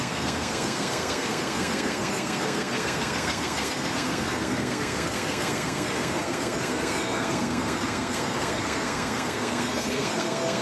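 Three-rail toy trains running on the layout: a steady rumble and rapid clatter of metal wheels over the track joints.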